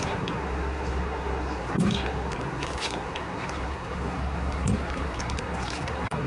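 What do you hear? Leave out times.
Potatoes being washed by hand in a plastic bowl of water: light splashing and dripping with small clicks.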